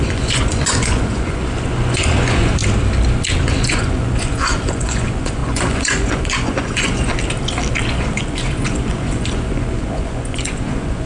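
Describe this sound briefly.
Close-up eating sounds: chewing and crunching of fried fish and rice.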